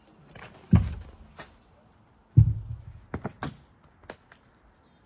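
Two heavy, dull thuds about a second and a half apart, followed by a quick run of three or four sharp knocks and one last knock.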